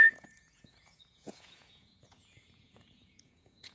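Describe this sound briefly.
A short, loud two-note whistle calling a dog back.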